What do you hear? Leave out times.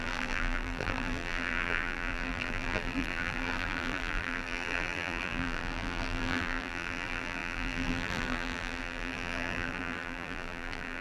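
Rough, wind-driven bay chop sloshing against a kayak hull, with wind on the microphone.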